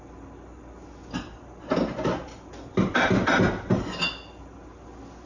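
Dishes and containers knocking and clattering as they are moved about in a kitchen cabinet: a burst of sharp knocks about one and a half seconds in, ending with a short ringing clink, then a single click near the end.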